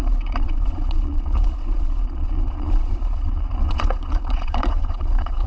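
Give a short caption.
Heavy wind rumble on a camera microphone carried along on a mountain bike riding a dirt woodland trail, with tyre noise on the ground and frequent clicks and rattles as the bike goes over bumps.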